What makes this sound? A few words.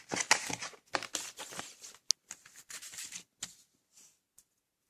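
cellophane wrap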